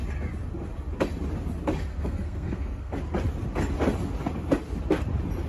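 Passenger train's steel wheels clacking irregularly over rail joints, heard from an open carriage door over a steady low rumble of the moving train.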